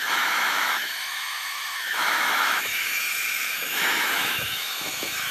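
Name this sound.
footsteps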